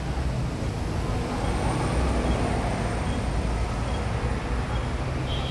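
Steady low rumble of outdoor city background noise.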